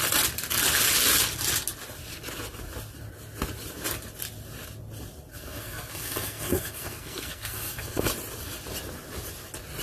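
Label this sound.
plastic bag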